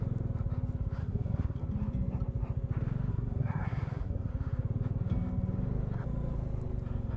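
Single-cylinder motorcycle engine running steadily under load at low speed over rough, unpaved ground, with a rapid even firing pulse.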